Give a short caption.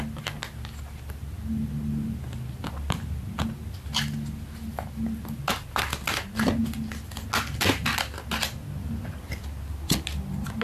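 A deck of tarot cards being shuffled by hand.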